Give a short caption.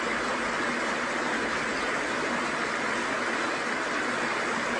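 Steady rush of a small waterfall and the stream running over rocks below it.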